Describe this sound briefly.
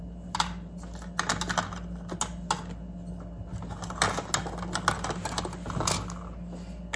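Scattered light clicks and taps at an uneven pace, like keys being typed, over a steady low hum.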